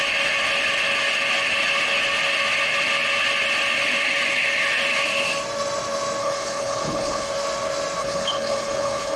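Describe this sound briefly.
Haas TL-2 CNC lathe spindle turning an unbalanced hydraulic swivel part at about 300 rpm, with a steady machine whine and a low rumble.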